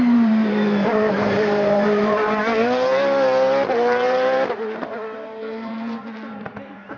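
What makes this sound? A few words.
race car engine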